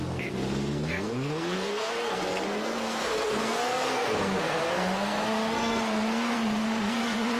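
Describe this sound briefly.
A Datsun rally car's engine idling steadily.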